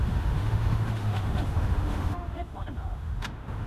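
Steady low rumble of passing road traffic with faint voices behind it, dropping to a quieter level a little past halfway; a single sharp click about three and a half seconds in.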